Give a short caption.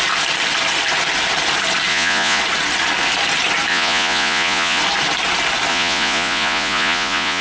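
Rohu fish steaks shallow-frying in hot oil in a non-stick pan, with a steady, dense sizzle and crackle throughout as more pieces go in one by one.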